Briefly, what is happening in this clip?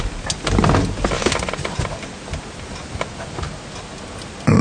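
Hand crimping tool squeezing a terminal's barrel onto the bared copper strands of a cable: faint ticks and rustling as the jaws close.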